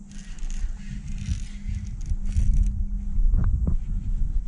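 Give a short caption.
Wind rumbling unevenly on an action-camera microphone over open water, with a steady low hum underneath and a few short knocks scattered through.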